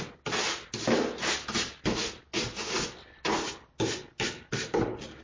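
A stiff brush scrubbing over a goose decoy's head in quick, rasping strokes, about two or three a second, brushing off dirt to prepare it for paint and flocking.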